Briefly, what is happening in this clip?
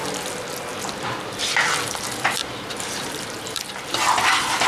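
Wooden spatula stirring and tossing spaghetti through tomato sauce in a nonstick pan, with a low sizzle from the hot pan underneath.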